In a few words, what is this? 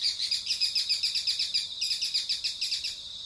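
bird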